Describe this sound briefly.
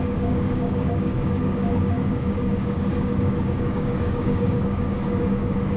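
Combine harvester running steadily while cutting beans, heard from inside the cab: an even machine drone with a constant hum.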